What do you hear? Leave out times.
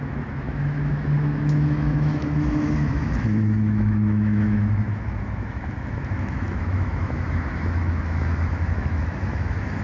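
Street traffic.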